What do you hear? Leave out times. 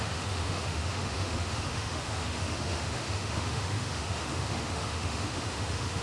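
Steady machinery noise of a copper-concentrate filtration plant: an even rushing din over a low hum, without change.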